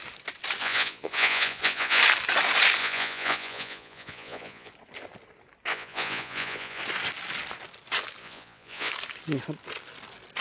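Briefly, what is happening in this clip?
Footsteps crunching and crackling through thick, dry fallen leaves in an irregular walking rhythm.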